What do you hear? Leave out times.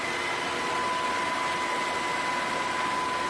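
Helicopter cabin noise: a steady wash of rotor and engine noise with a constant high whine.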